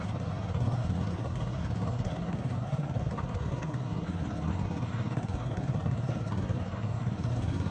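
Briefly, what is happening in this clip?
Ditch Witch J20 trencher's twin-cylinder 18-horsepower Wisconsin air-cooled engine running steadily with an even low pulse while the trencher's digging chain cuts a trench.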